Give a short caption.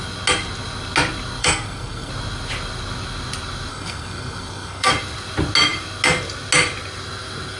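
Metal spoons clinking against the frying pan and glass mixing bowl as spoonfuls of zucchini batter are scooped and pushed off into hot oil.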